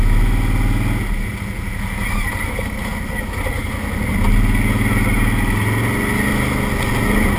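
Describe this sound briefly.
Can-Am ATV engine running while ridden over rock.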